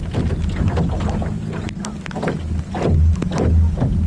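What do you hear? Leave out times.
Wind buffeting the microphone in gusts, with choppy water lapping and slapping against a small boat's hull and scattered sharp ticks.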